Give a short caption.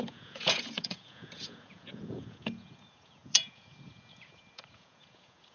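Swords clashing against each other and knocking on wooden shields in a sparring bout: a series of sharp strikes in quick clusters.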